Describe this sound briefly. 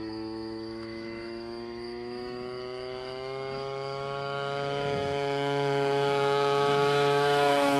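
RCGF 26cc two-stroke gasoline engine of a model biplane flying overhead.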